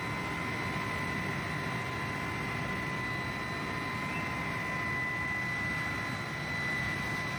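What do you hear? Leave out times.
Glass grinding and edging machinery running: a steady, dense machine noise.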